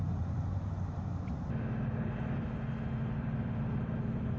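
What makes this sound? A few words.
snowblower truck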